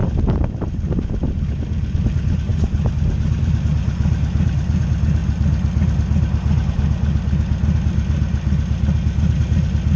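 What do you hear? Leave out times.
Wind buffeting the microphone over the 2009 Harley-Davidson Sportster Custom's V-twin engine running while riding.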